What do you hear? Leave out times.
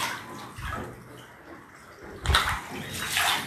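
Floodwater sloshing and splashing in irregular strokes, as someone wades through it.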